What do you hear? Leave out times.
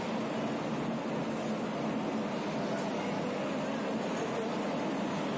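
Indian Railways electric locomotive slowly hauling a passenger rake into the platform, with a steady mechanical hum from its motors and blowers that carries a few held low tones.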